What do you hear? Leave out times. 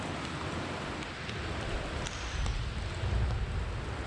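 Steady heavy rain from a summer thunderstorm.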